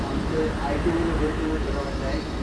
Solingen, Deutschland - Rund um den Busbahnhof / Around the bus station
Geräusche rund um den Busbahnhof in Ohligs: Stimmen, Busse, PKW ein Zug, ein Presslufthammer an der Brücke 180 m südöstlich. / Noise around the bus station in Ohligsberg: voices, buses, cars, a train, a jackhammer on the bridge 180 meters to the southeast.